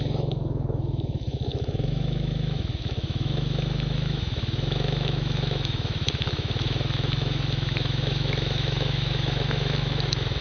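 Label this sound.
engine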